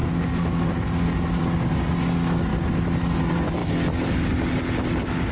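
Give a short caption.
Robalo R160's outboard motor running with the boat underway: a steady low engine drone under a loud, even rush of wind and water noise.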